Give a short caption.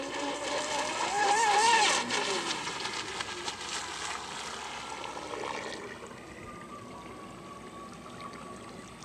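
Electric RC speedboat running at speed.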